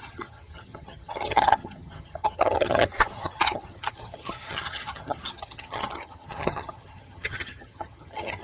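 A steel scriber scratching marking lines into a steel bushing that has been blackened with felt marker, in short irregular strokes, with a few light clicks of metal on metal.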